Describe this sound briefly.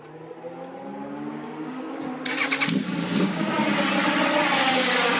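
A racing motorcycle engine is being started: a rising whine as it turns over, a sharp click.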